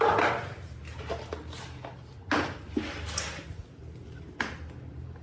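Handling noises of a plastic bowl of bottles and a formula tin on a tile floor: a sharp knock and rattle about a quarter second in, then a few scattered taps and knocks. A low steady hum runs underneath.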